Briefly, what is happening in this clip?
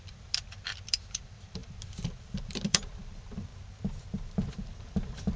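Bar clamps being fitted and tightened on glued wooden blocks: scattered clicks, knocks and small metallic clatter.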